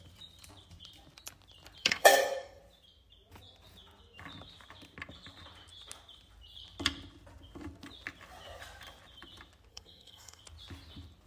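Indian ringneck parakeet pecking and nibbling right at the microphone: many small, sharp beak clicks and taps, with one louder burst about one and a half seconds in.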